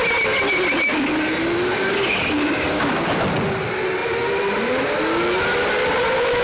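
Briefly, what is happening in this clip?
Electric go-kart motors whining, heard from the driver's seat. The pitch glides down and back up as the karts slow for the corners and speed up again, over a steady rush of tyre and wind noise.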